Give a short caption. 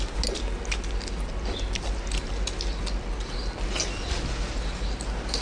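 Close-miked eating by two people: chewing, lip smacks and fingers mixing soft khichuri on steel plates, heard as many small wet clicks and smacks. A steady low hum runs underneath.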